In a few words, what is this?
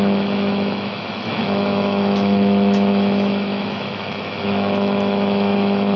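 radio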